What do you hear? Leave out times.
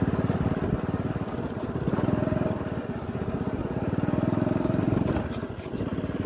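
Small motorcycle engine running along a rough dirt track.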